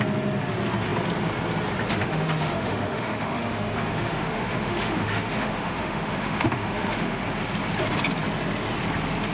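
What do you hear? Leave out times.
Massey Ferguson tractor running under way, heard from inside the cab: a steady engine note with transmission and cab noise.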